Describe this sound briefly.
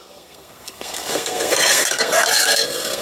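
Spinach boiling and sizzling in a wet iron karahi, with a steel spatula scraping and clinking against the pan as it is stirred.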